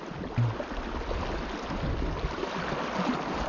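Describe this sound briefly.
Fast, shallow river water rushing steadily over a gravel bed.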